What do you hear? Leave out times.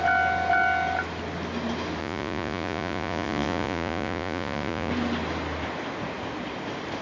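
A KiHa 40-series diesel railcar pulling away and receding: its engine and wheel-on-rail noise fade slowly, with an occasional click from the rails.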